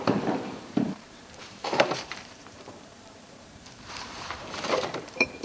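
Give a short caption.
Indistinct voices mixed with many short knocks, scuffs and footsteps from soldiers in gear moving through a bare stairwell.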